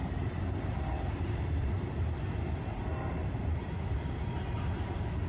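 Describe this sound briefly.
Manifest freight train's cars rolling past on the track.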